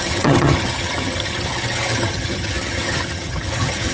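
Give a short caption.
A tomato stew sizzling and simmering steadily in a metal pot as it is stirred with a wooden spoon.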